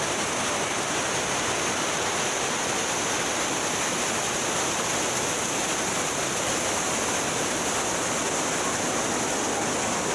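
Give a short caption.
Steady rushing of a canyon stream and its waterfall spilling into a rock pool.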